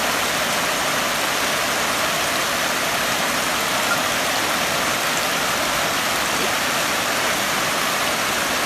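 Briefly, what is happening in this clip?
Fast-flowing river water rushing steadily over a low weir.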